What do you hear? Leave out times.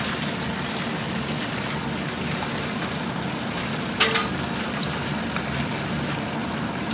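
Flour-coated lobster pieces sizzling as they fry in oil in a wok, a steady crackling hiss. A few sharp clinks of a metal utensil against the pan come through.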